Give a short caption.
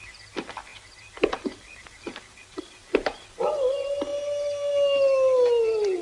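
Two long howls of wild canines in the night.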